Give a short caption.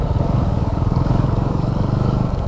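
TVS Apache RTR 200 4V's single-cylinder engine running at low speed on a rough dirt track, a steady low rumble.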